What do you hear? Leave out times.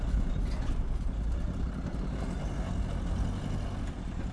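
Diesel engine of a light truck loaded with electricity poles, running at low speed as it crawls through deep mud ruts.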